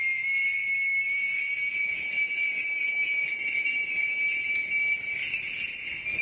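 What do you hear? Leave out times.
Kagura suzu shrine bells shaken continuously, a steady dense jingling.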